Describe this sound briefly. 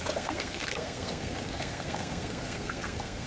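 Lake water lapping against shoreline rocks, a steady rushing hiss.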